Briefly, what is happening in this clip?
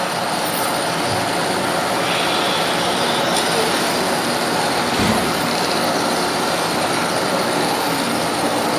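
Model train running along the track, heard from a camera riding on it: a steady rolling and motor rush that grows slowly louder.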